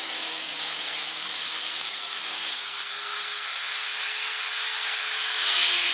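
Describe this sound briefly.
Electric angle grinder grinding a weld bead flush along a sheet-steel patch-panel seam.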